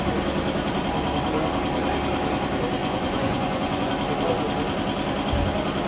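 An engine running steadily at idle, with an even, unchanging level.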